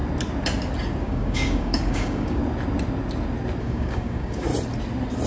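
Eating at the table: spoons and chopsticks clicking against bowls in short, scattered taps, with a louder sound about five seconds in, over a steady low room hum.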